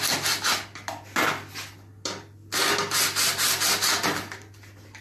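Ryobi cordless drill driving the Allen grub screws of a self-aligning axle bearing, running in a few short rasping bursts as the screws are tightened to lock the bearing onto the axle.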